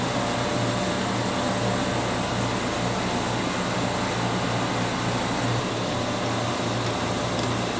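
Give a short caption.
Steady drone of running refrigeration machinery, an even rushing noise with a constant low hum and no change throughout.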